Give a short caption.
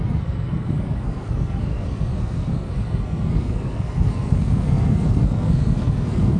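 Wind rushing over a camera microphone during a tandem paraglider flight: a steady low rumble that surges and eases in gusts.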